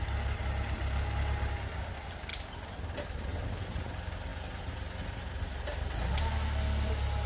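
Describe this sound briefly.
Forklift engine running steadily while the forklift lowers and sets down a pickup truck.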